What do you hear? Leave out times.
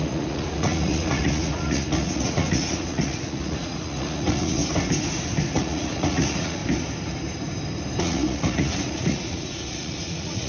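Passenger train coaches rolling past at close range, their wheels clattering over the rail joints in a run of sharp clicks.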